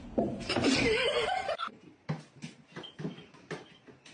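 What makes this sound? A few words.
laughter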